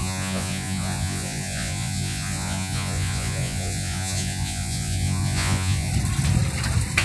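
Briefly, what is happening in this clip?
Steady rushing of flowing water, an even hiss with no pauses.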